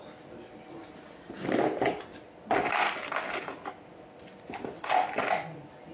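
Packaging crinkling and crunching as it is handled, in three short bouts about a second apart.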